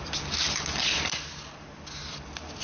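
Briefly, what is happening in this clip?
Pages of a small paper instruction booklet being flipped and rustled by hand.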